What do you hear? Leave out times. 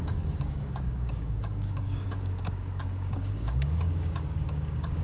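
Car engine running while driving, heard from inside the cabin.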